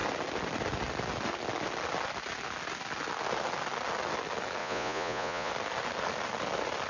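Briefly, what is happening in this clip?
A long string of firecrackers going off in a continuous rapid crackle of pops, holding at a steady level.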